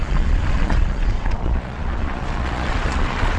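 Wind buffeting the action camera's microphone as a Specialized Epic Evo mountain bike rolls over a dirt and gravel trail, with tyre crunch and scattered sharp rattling clicks from the bike over rough ground.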